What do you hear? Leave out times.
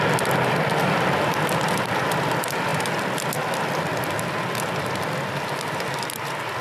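Boeing 777 freighter's twin GE90 turbofans on final approach: a steady jet roar with a whine in it, fading gradually as the aircraft moves away. Scattered sharp clicks run through it.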